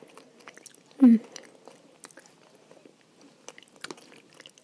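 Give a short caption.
Close-miked eating.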